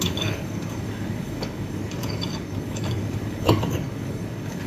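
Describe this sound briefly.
Scattered small clinks and clicks of hands working among the tubing and metal fittings inside an autoclave.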